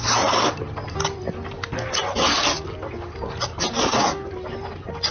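A person slurping noodles loudly, four long airy slurps about every second and a half.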